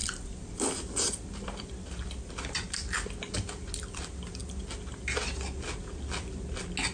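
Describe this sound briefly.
Close-miked chewing of a fresh vegetable salad in a creamy dressing: wet mouth smacks and crunches as short, irregular clicks, with a fork picking at the bowl.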